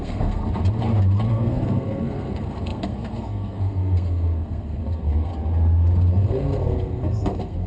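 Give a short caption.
BMW M3 rally car's engine heard from inside the cabin, running at low revs as the car moves slowly.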